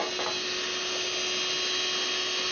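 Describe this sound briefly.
Shop vacuum motor running steadily with a constant whine, pulling suction on a tractor's hydraulic tank through a hose.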